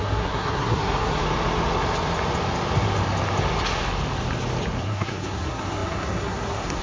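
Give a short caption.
Trucks driving around a construction site.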